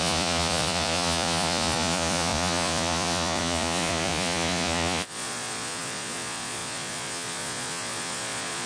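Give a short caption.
Water rushing down small rocky cascades and waterfalls in a mountain creek, a steady rush of noise.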